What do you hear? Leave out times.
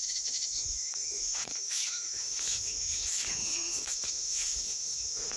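Steady high chirring of crickets.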